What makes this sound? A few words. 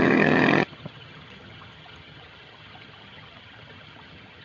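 motorcycle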